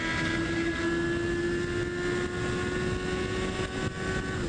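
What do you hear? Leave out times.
Honda Hornet 600's inline-four engine cruising at highway speed, about 120 km/h, with heavy wind rush on a helmet-mounted camera.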